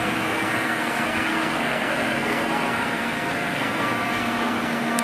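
Okuma LR-15M CNC lathe running, its spindle turning, giving a steady machine hum. The hum's main tone drops slightly in pitch about one and a half seconds in, and a few small clicks come near the end.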